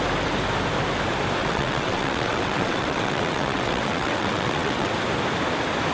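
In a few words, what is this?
rushing water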